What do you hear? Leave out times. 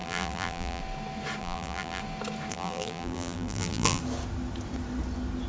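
Light metallic clinks and taps of small watch-movement parts and stainless mesh cleaning baskets being handled, over a faint steady hum.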